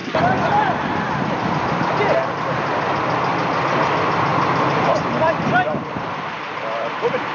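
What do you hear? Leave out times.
Players shouting and calling to each other on an outdoor football pitch, short scattered shouts over a steady rushing background noise.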